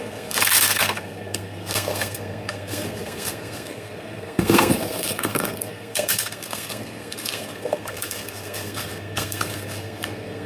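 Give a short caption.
Dry orchid bark substrate with sphagnum moss rattling and crunching against a plastic cup and box as it is scooped by hand and packed around an orchid. It comes as scattered short bursts.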